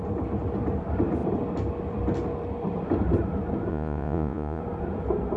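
Electric commuter train running at speed, heard from inside the driver's cab: a steady rumble of wheels on rail with a constant hum and a few light clicks.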